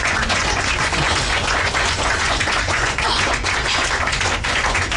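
Applause from a small group of people, many hands clapping at once without a break.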